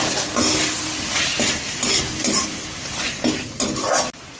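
Metal spatula stirring and scraping a masala of onion, tomato and green peas in a metal kadhai, clinking against the pan several times while the masala sizzles in hot oil. The sound drops away sharply near the end.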